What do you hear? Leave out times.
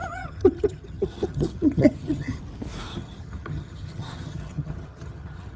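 Vocal sounds.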